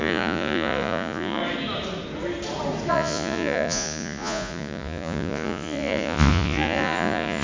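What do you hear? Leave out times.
Basketball game in an echoing gym: the ball bouncing on the court floor with scattered thuds, under the voices of players and spectators.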